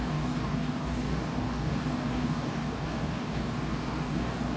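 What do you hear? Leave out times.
Electric floor fan running steadily: a constant rush of air with a low, even motor hum.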